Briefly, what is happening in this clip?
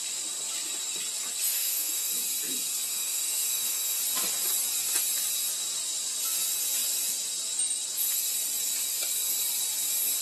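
Outdoor insect chorus: a steady high hiss with a thin continuous tone.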